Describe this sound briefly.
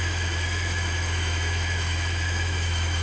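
Supercharged Porsche 928 V8 idling steadily, with a steady high whine over the low, even engine note. The engine is running really nice after the supercharger installation.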